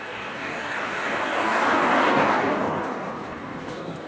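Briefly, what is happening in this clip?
Freight train of tank cars rolling slowly through a hump yard during classification: steady wheel clatter and rumble over the track.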